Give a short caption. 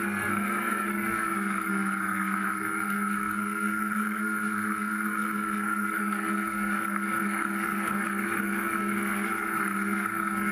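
Tricopter's electric motors and propellers buzzing steadily in a hover, heard close up from the onboard camera.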